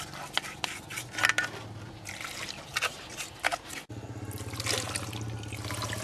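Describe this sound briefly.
Paintbrush scrubbing wet metal inside a differential housing and over its pinion gear, with many quick scratchy strokes and liquid dripping.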